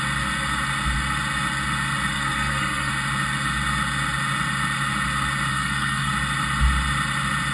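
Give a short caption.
Fadal VMC5020A CNC vertical machining centre running with no cutting: a steady mechanical hum and whine of its motors and drives, with a few dull low knocks spread through it.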